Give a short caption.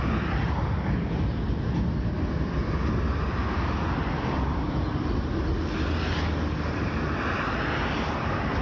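Steady, loud road and wind noise from a motorcycle riding along a highway.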